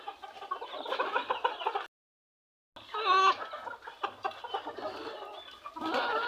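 A flock of bantam chickens (Cochins and frizzles) clucking, several birds calling over one another in short, overlapping clucks. The sound drops out completely for under a second a little after two seconds in.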